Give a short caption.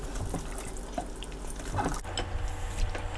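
Wet, irregular squelching and smacking of gloved hands squeezing and tossing chicken feet through a thick gochujang chili sauce in a glass bowl.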